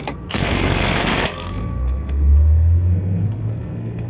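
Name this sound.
impact wrench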